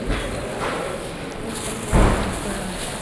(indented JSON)
{
  "title": "Birobidzhan, Jewish Autonomous Region, Russia - Market at closing time - Soundwalk",
  "date": "2015-10-31 17:02:00",
  "description": "Crossing the market, mostly under the roof. Babushkas, kids, footsteps, foil, cardboard. Binaural recording (Tascam DR-07+ OKM Klassik II).",
  "latitude": "48.79",
  "longitude": "132.93",
  "altitude": "84",
  "timezone": "Asia/Vladivostok"
}